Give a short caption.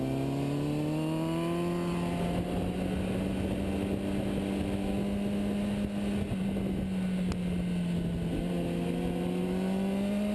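Kawasaki Ninja sport bike engine heard from on board at speed, its pitch climbing under acceleration and falling as the rider eases off and shifts, several times over, with a steady wind rush underneath.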